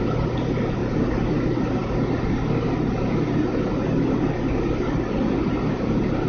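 Steady low machine hum with a rumble underneath, unchanging throughout.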